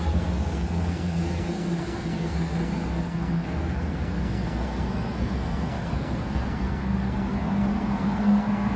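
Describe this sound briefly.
Road traffic rumbling steadily.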